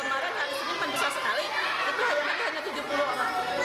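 Many children talking over one another at once, a dense steady babble of young voices with no single speaker standing out.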